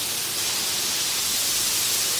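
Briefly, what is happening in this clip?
Chicken and chicken-heart skewers sizzling on a flat steel griddle in bubbling fat: a loud, steady hiss, with a few faint clicks.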